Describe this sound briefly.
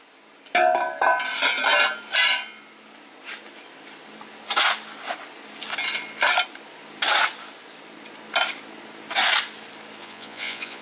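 Dishes and utensils clinking and clattering as they are handled, in a series of sharp knocks.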